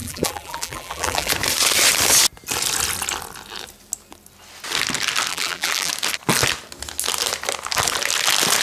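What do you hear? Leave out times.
A plastic zip-top bag crinkling as a whole marinated chicken is put into it and the bag is handled and pressed shut.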